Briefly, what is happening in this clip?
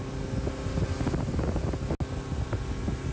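Motorboat engine running steadily underway, a low even hum over the rush of water along the hull.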